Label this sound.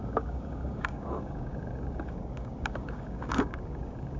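wind noise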